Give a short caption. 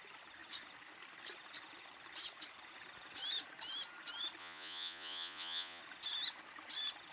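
Female sogon (little spiderhunter) calling.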